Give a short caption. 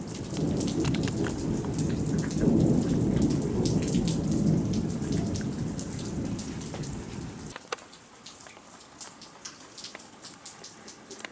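Steady rain with drops ticking on a nearby surface.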